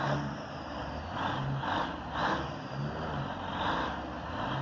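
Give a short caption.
1977 Peterbilt 359's diesel engine working under load while its rear drive tires spin in soft grass.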